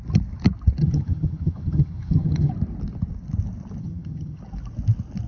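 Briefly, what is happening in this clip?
Muffled underwater noise: an uneven low rumble of water moving against a submerged phone, with frequent irregular clicks and knocks.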